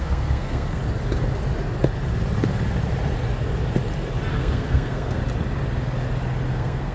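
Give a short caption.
Road traffic.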